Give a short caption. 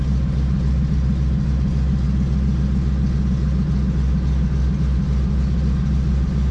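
Floatplane's single piston engine running at low taxi power, heard from inside the cockpit as a steady, loud drone with the propeller turning slowly.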